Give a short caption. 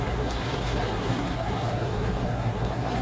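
Saltwater aquarium water circulating: a steady trickle and splash of water running into the tank, with a steady low hum underneath.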